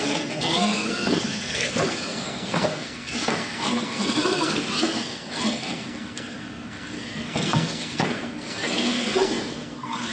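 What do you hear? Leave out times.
R/C monster truck driving hard on a concrete floor: its motor and gears whine, rising and falling with the throttle, with tyres squealing and several sharp knocks as it lands and bumps.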